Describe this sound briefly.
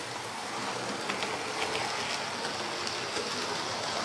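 Hornby OO-gauge model trains running on the layout's track: a steady rushing whir of the electric motors and metal wheels on the rails.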